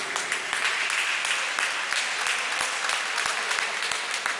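Spectators applauding, with sharp single claps standing out in a steady rhythm of about three a second.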